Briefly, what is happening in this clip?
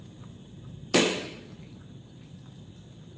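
A person eating biryani by hand: quiet chewing and small wet mouth clicks.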